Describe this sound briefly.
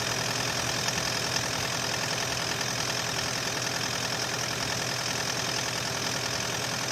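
Kubota SSV65 skid steer's four-cylinder diesel engine idling steadily.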